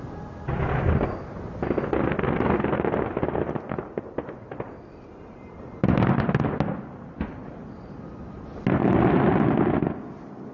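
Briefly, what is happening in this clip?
Aerial firework shells bursting in loud volleys of booms and crackle.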